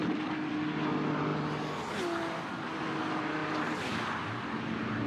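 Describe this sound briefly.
High-performance track cars accelerating hard past at speed, one after another. Their engines rev high and shift up through the gears, with a string of close pass-bys.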